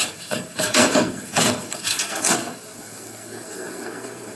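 Sheet-metal front door panel of a Rheem furnace being fitted back on and closed: several knocks and rattles in the first two and a half seconds, then a faint steady low hum.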